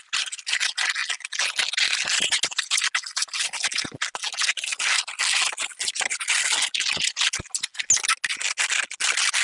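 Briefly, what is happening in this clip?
Latex balloons being handled and twisted by hand, rubbing and crinkling against each other.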